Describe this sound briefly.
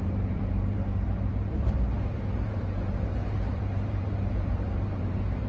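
Steady low drone of engine and road noise heard from inside a moving car's cabin.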